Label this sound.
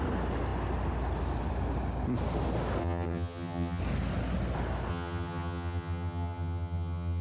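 surf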